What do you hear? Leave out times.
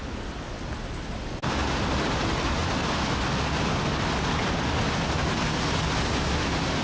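Light rain hissing steadily, with a few faint drop ticks.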